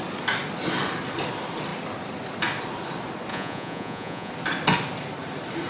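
Horse puppet's hooves knocking on the stage floor as it walks: a few short sharp knocks, unevenly spaced about a second apart, over a faint hush of a quiet hall.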